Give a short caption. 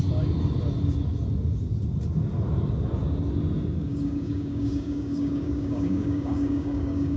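G-scale model electric locomotive and train running on garden railway track.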